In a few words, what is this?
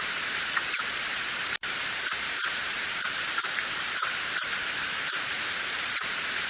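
bat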